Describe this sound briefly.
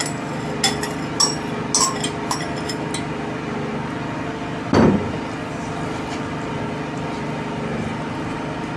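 Wire whisk and bowls clinking and knocking now and then as cake batter is poured and whisked in a stainless steel bowl.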